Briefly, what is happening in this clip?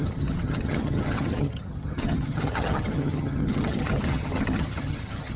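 Mountain bike riding down a dirt trail strewn with dry leaves: tyres rolling and the bike rattling over bumps, with wind rumbling on the camera's microphone.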